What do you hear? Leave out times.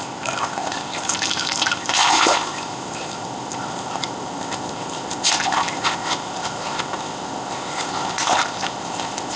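Gloved hands splashing and rummaging in shallow brook water, pulling out debris that blocks the flow under pipes.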